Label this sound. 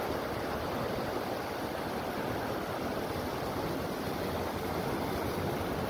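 pouring water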